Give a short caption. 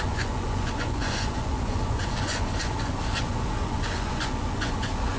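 Small paintbrush stroking and dabbing on watercolour paper.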